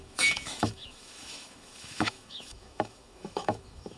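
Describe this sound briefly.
A metal utensil mashing cottage cheese in an enamel bowl: irregular soft knocks and clinks of metal against the enamel, the loudest.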